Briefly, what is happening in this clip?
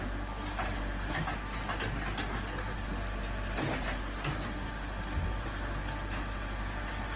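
Diesel engines of construction machines running. First a JCB backhoe loader works with clanks and knocks as its bucket moves through debris.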